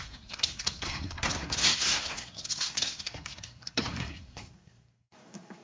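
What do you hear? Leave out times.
A cat's claws clattering on a screen door as it climbs, a rapid run of clicks and rattles.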